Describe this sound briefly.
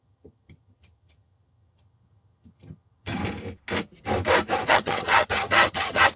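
Handsaw cutting across a wooden batten: light, scattered scraping strokes as the cut is started.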